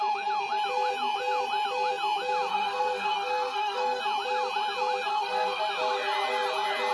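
Several weather-alert radio receivers sounding their alarms together, set off by a NOAA Weather Radio test: overlapping siren-like tones that sweep up and down, over steady tones, with a short beep repeating about twice a second from about half a second in.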